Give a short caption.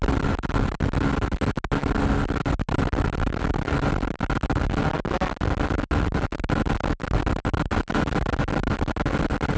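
Motorcycle engine running steadily at highway cruising speed, above 100 km/h.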